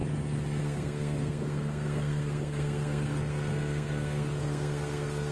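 A motorboat's engine running at a steady cruising drone, with wind and water noise as the boat moves across the lake. The sound cuts off abruptly at the very end.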